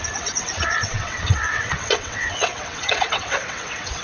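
Birds calling: a quick run of high chirps early on, then a few short whistled notes. Soft scattered clicks and taps come from people eating off steel plates.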